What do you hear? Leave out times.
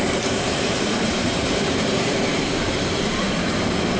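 Harz narrow-gauge steam train running past, its carriage wheels clicking over rail joints.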